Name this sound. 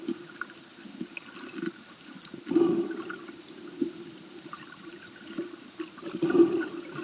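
water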